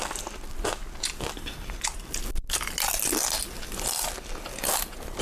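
Crunching and chewing of a tortilla chip dipped in salsa, a run of short sharp crunches with the loudest about two and a half seconds in.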